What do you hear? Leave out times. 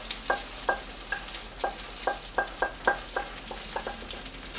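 Chunjang (black bean paste) frying in oil, sizzling steadily.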